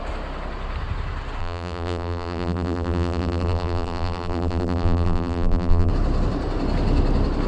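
Heavy diesel truck engine running steadily nearby, a low rumble that grows louder about halfway through.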